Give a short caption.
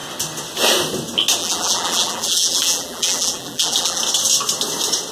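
A ferret scampering about on a ceramic tile floor, its claws giving a fast, irregular clicking and scratching.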